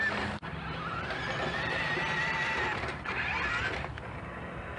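Whine of an RC dump truck's electric drive motor and gears as it pulls a loaded trailer. The whine rises in pitch as the truck gets moving, holds steady, then rises again briefly a little after three seconds.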